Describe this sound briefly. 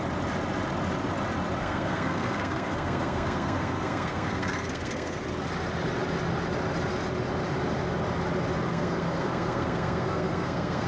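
Steady engine and road noise of a vehicle travelling on the road.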